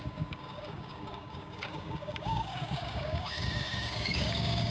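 Electric motor and gear whine of an HG P402 radio-controlled crawler truck driving through snow, faint at first with a few light clicks, then rising and growing louder from about three and a half seconds in.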